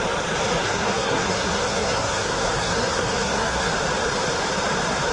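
Dustless (wet abrasive) blasting nozzle firing fine crushed-glass media and water against brick, a steady loud hiss without a break as it strips masonry paint off the wall.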